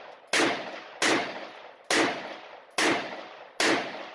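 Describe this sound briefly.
Springfield Armory Saint Victor AR-15 rifle firing semi-automatic, about 28 single shots.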